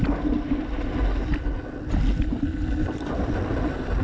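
Yeti SB 4.5 mountain bike rolling fast down a dirt trail: tyre rumble and wind buffeting the GoPro Hero 5 microphone, with scattered knocks and rattles from the bike over bumps.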